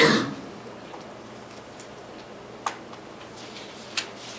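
Tracing paper being shifted over a drawing sheet on a desk: a short rustle of paper about a quarter second in, then two sharp ticks, the second fainter, near three and four seconds in.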